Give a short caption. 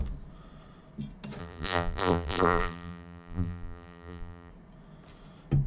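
Knife cutting into a yellow-fleshed watermelon: two quick runs of three or four sharp cutting strokes.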